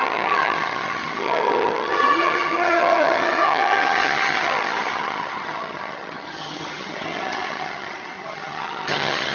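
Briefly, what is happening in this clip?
Ice hockey game in progress: players' and spectators' voices calling and chattering over the play, with scattered sharp knocks of puck and sticks against the boards and ice.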